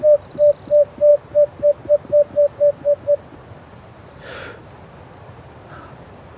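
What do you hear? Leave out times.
A hooting bird call made by blowing into cupped hands: a run of about fourteen low, even hoots that come a little faster as they go.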